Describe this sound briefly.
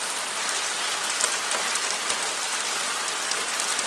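Steady rain falling on a pine forest: a dense, even hiss with a few louder individual drops ticking now and then.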